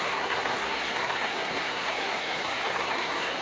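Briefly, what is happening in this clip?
Running water: a steady, even rushing noise.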